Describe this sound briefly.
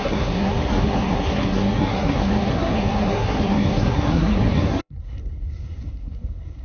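A car ferry's engines running steadily, first heard from the deck with some wind on the microphone.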